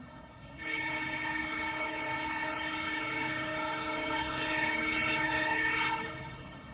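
WDP-4D diesel locomotive's air horn sounding one long, loud blast of several tones at once as the train approaches. The horn starts about half a second in and stops about a second before the end, over a low rumble.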